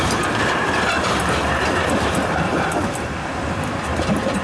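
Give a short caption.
A Tatra tram rumbling and clattering along its rails.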